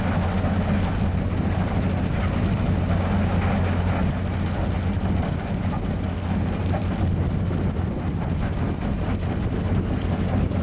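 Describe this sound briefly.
Heavy earthmoving machinery running steadily: a wheel loader's diesel engine and a belt feeder working, with a constant low hum and wind buffeting the microphone.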